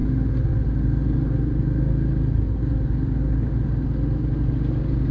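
TVS Apache RTR 180's single-cylinder engine running steadily while the motorcycle rides along, with a constant low rumble.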